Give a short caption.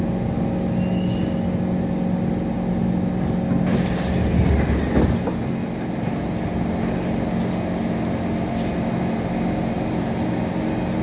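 Inside a C151 metro train coming to a halt.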